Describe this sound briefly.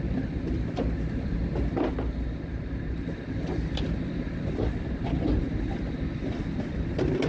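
A vehicle driving.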